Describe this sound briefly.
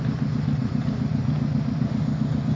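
Subaru Impreza rally car's flat-four engine idling steadily at close range.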